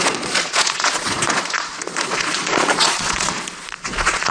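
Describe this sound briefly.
Continuous crinkling, crackling rustle with many sharp clicks and short scrapes: handling noise from plastic or paper material during drywall taping and skim-coating work.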